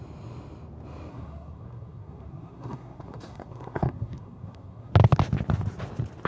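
Paper and a mailing envelope handled close to the microphone. Soft rustling at first, then a few sharp crackles, with a louder burst of crinkling about five seconds in and another near the end.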